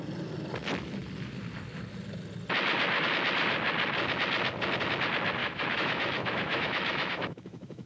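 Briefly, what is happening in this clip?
Military helicopters' rotors making a rapid, steady chop, in several clips that start and stop abruptly as the footage changes.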